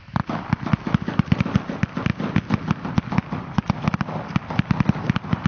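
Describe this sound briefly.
Fireworks going off.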